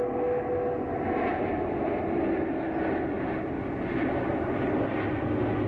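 Large aircraft passing low overhead: a loud, steady engine drone whose pitch drops partway through, with a faint pulsing about once a second.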